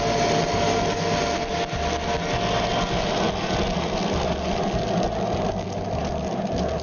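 Probat drum coffee roaster discharging a batch of freshly roasted beans: beans pouring from the drum into the cooling tray in a continuous rattling rush, over the steady hum of the roaster's motors and cooling fan, with a low pulse about once a second.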